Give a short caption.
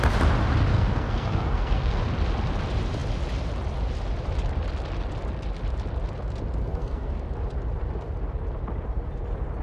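Demolition charges firing in the explosive demolition of a power station's boiler house and chimney.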